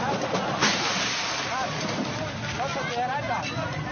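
Voices calling out over a constant loud rushing noise, with one sharp bang about a second in.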